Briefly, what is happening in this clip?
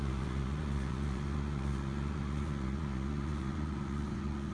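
Small tracked rice combine harvester running steadily as it cuts and threshes standing rice: a constant engine hum with the even clatter of the cutting and threshing mechanism over it.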